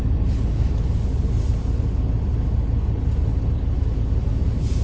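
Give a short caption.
Steady low rumble of a car idling, heard from inside the stationary car's cabin.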